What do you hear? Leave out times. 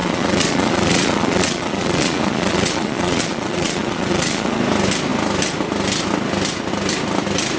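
Small single-cylinder snowblower engine running steadily.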